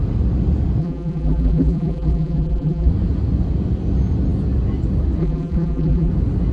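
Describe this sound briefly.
Steady in-flight cabin noise of an Airbus A320neo, heard from a window seat over the wing: the rush of airflow over the fuselage and the low drone of its Pratt & Whitney PW1100G geared turbofan engines. The noise holds even throughout, with no change in engine power.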